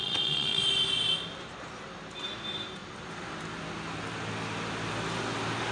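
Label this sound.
traffic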